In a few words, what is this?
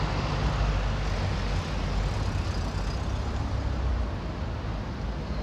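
bus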